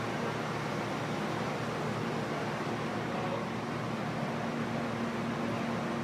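Steady drone of a diesel pickup idling on a chassis dyno, heard from inside the cab over an even rushing noise; the engine is not revved.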